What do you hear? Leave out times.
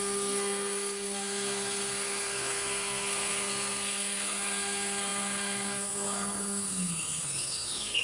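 9 kW HSD spindle of an ATC CNC wood router running with a steady high whine while it routes grooves in a wood panel.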